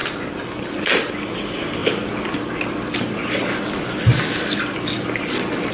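Close-up eating sounds: wet chewing and mouth sounds with a few sharp clicks, the loudest about a second in, and a low thump near the end.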